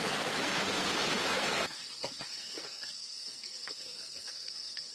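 A steady rush of running water that cuts off abruptly about two seconds in. Quieter forest ambience follows, with insects trilling on two steady high pitches and faint scattered crackles.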